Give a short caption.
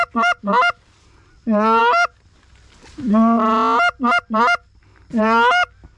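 Canada goose honks blown loud on a goose call to turn a departing flock back.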